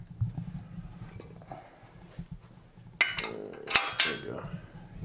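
Metal hand tools, a ratchet wrench among them, clanking against metal: a few light clicks, then three sharp ringing clanks close together a little past halfway.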